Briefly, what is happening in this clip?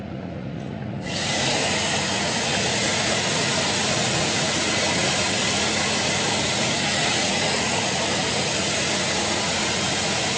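Dyson Airwrap hair styler running.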